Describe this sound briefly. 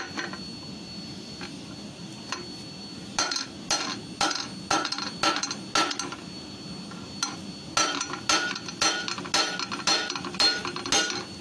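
Hand hammer striking a red-hot steel bar on a steel-plate anvil, flattening the leaf.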